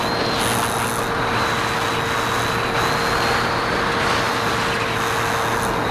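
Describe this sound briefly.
Electric motor and propeller of a Skywalker 1900 FPV plane running in flight, heard from the onboard camera.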